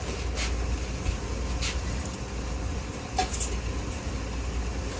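Meat frying in a stainless skillet on the stove, a faint steady sizzle over a low hum, with three light clicks or clinks, the last about three and a half seconds in.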